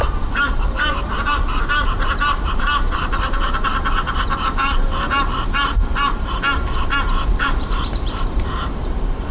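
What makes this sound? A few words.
goose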